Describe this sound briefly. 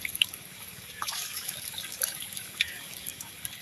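A crowd of hybrid magur catfish thrashing and feeding at a pond's surface: a steady faint watery splashing and trickling, peppered with many small pops and slurps.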